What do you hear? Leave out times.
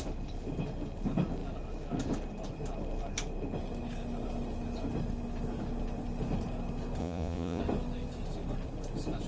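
Running noise of a JR 183 series electric train heard from inside the passenger car.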